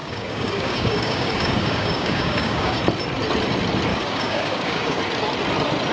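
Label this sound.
roller coaster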